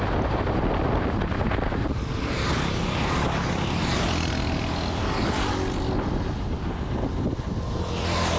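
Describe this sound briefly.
Motorcycle engine running steadily at road speed, with wind rushing over the microphone; the rushing rises and falls several times.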